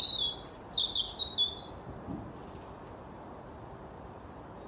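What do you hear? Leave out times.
Small songbirds chirping and twittering in short, high-pitched calls over a steady outdoor hiss.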